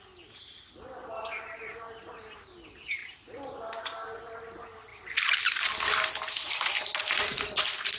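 Dense rustling and crackling in dry grass, starting suddenly about five seconds in, as a freshly caught fish is handled on the bank.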